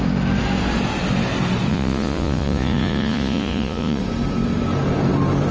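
Modern Wengernalpbahn electric rack train passing close by, a steady low motor hum mixed with the running noise of its wheels and cog drive, getting a little louder near the end.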